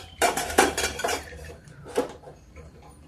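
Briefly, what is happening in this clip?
Inner-lid pressure cooker's metal lid being unlocked and worked out of the cooker's mouth: a run of clanks and scrapes.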